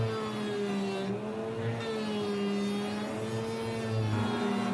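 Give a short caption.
Table-mounted router running, cutting the edge of a 3/4-inch MDF panel that is fed past the bit. A steady whine whose pitch dips and rises slowly as the cut goes on.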